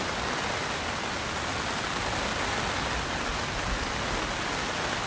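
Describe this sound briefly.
Floodwater pouring down a dam spillway: a loud, deep, steady rush of water.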